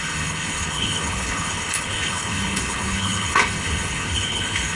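Crickets chirping in short, high pips over a steady hiss, with two sharp clicks, the louder one about three and a half seconds in.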